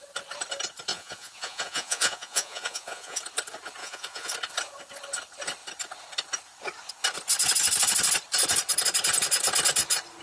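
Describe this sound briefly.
Hand ratchet clicking rapidly as it runs down the 7/16 bolt of a valve spring compressor on a cylinder head.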